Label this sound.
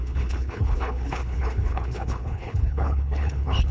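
dog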